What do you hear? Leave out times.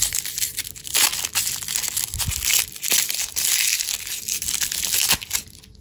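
Plastic lollipop wrapper crinkling and tearing as it is pulled open by hand.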